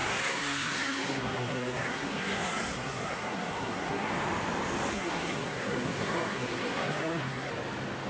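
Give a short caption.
Busy city street traffic: scooter, motorcycle and car engines running and passing at close range, with road noise.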